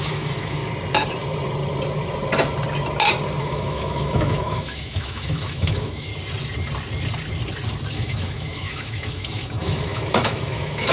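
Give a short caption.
Dishes being washed at a kitchen sink: plates, pots and utensils clink and knock as they are rinsed and set on a stainless steel dish rack under a running tap.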